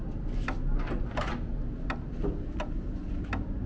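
Footsteps on a hard floor, a sharp click about every three quarters of a second, over a low steady hum.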